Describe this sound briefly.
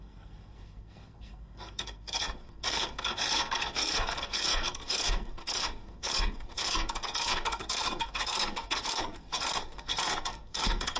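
Spring pole lathe turning a jacaranda plate.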